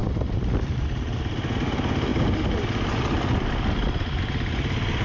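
Enduro dirt bike engines idling steadily, with no revving.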